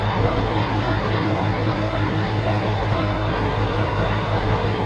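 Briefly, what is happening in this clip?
Kumagawa Railway 'Den-en Symphony' diesel railcar idling at a standstill.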